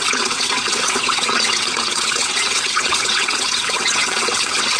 gurgling water in the mountains
gurgling water river in the mountains
air, gemericik, gurgle, mountain, river, water